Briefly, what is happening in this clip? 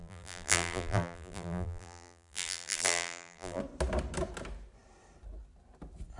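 Rigid PVC pipe and fittings knocking and scraping as the pipe is pushed into place and seated in its hanger.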